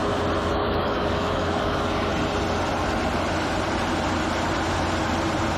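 FMWorld combine harvester running at close range, its engine and unloading auger making a loud, steady mechanical drone with a faint steady hum, as threshed paddy pours from the discharge spout into sacks.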